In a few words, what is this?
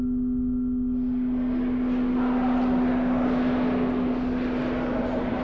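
drone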